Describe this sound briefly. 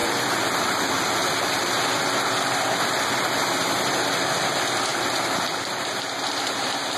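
Wet concrete sliding down a ready-mix truck's chute and spreading into the slab form, a steady rushing pour, with the mixer truck's engine humming steadily underneath.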